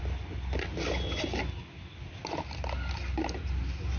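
Cardboard smartwatch packaging being handled: a few short clicks and rustles as the box's inner cardboard pieces are lifted out, over a low steady hum.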